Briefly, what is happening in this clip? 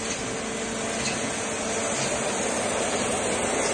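CNC waterjet cutter's high-pressure jet cutting glass under water in the machine's catch tank: a loud, steady hiss of spray.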